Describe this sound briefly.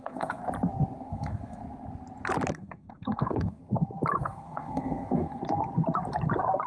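Water gurgling and sloshing heard underwater.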